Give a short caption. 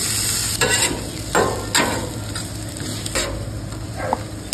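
Food sizzling steadily on a hot flat-top griddle.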